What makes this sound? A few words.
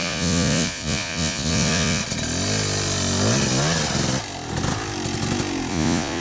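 dirt bike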